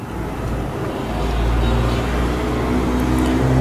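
A low, steady engine-like rumble, as of a motor vehicle running nearby, growing louder about a second in and holding.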